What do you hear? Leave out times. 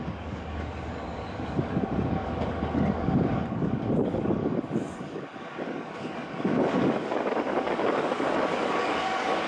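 A GB Railfreight Class 66 diesel locomotive.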